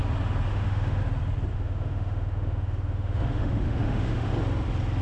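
Motorcycle engine running steadily while riding along a dirt road, a low, even drone with no change in pace.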